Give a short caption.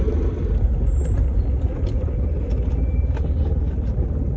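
Steady low rumble of a car's engine and road noise heard from inside the cabin.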